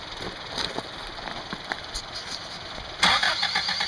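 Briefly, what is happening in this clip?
Off-road pickup's small four-cylinder engine working on a rock ledge, with gravel crackling under the tyres.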